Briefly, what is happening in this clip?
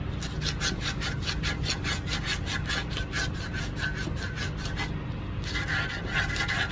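Hand-sanding an 8 mm stainless steel rod clamped in a vise.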